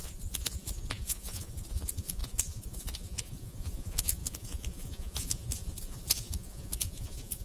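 Bonfire crackling: irregular sharp pops and snaps from burning wood over a steady low rumble of the flames.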